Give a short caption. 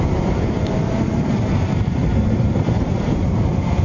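Quadcopter's electric motors and propellers running, heard from the GoPro mounted on the craft: a steady buzz over heavy rumble, with the motor pitch stepping up and down as it flies.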